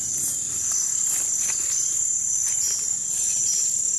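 Steady high-pitched trilling of an insect chorus, with a few faint light ticks.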